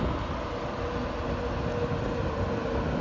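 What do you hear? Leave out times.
Class 91 electric locomotive pulling its train away at low speed, a steady electric hum over the low rumble of wheels on rail.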